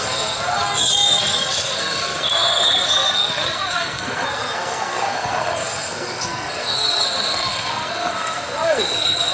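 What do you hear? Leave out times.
Basketball game sounds in a gym.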